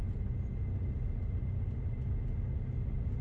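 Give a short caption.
A Sling 4's Rotax 914 turbocharged flat-four engine and propeller running at taxi power, heard inside the cockpit as a steady low drone.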